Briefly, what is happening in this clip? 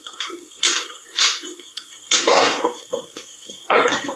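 Steel saw blade and a small screw being worked into a plastic handsaw handle by hand: irregular short scrapes and clicks of metal on plastic.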